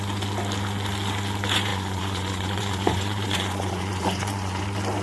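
Wooden spatula stirring wet Maggi noodles and peas in a non-stick pan as they simmer: soft scraping with a few light taps over a steady low hum and hiss.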